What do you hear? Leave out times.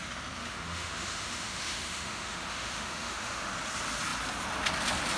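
Streetcar and car traffic passing on a rain-soaked street.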